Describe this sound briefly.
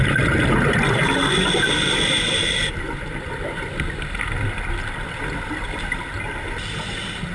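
A scuba diver breathing through a regulator underwater: a hissing breath drawn in and a bubbling, gurgling breath out.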